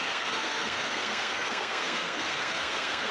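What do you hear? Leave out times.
Waterfall rushing steadily: an even, unbroken roar of falling water with no pauses or separate splashes.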